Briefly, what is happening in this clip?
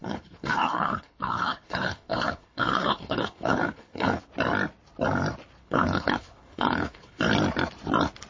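Animals calling in quick, repeated cries.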